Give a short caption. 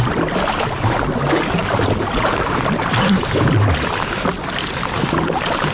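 Kayak paddle strokes dipping and splashing, with water sloshing around the hull.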